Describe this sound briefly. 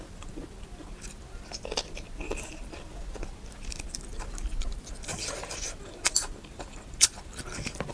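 Close-miked chewing and biting of spicy chicken curry with rice, eaten by hand: wet mouth clicks and irregular crunches.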